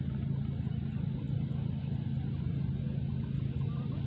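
Steady low drone of an engine running at constant speed, with a faint even hiss over it.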